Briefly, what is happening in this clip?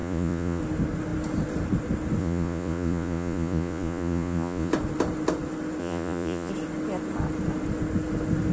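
A steady mechanical kitchen hum, with a nylon spatula stirring broth and noodles in a wok and a few light knocks against the pan.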